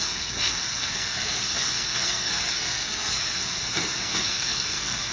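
Steady hissing sizzle of a vinegar, lemon juice and salt mix hitting hot chicken and the grates of a charcoal grill and flashing to steam.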